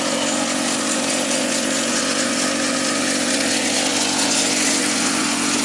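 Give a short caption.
Masport Iron Horse rotary mower's Lawn-Boy-type two-stroke engine running at a steady speed.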